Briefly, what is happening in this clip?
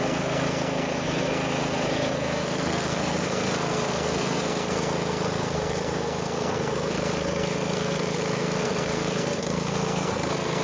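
An engine running steadily at low speed, its pitch drifting slightly now and then.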